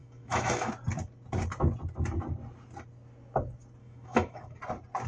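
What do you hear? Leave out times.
Scattered knocks, taps and clicks of spice containers being handled and set back in a wooden kitchen cabinet.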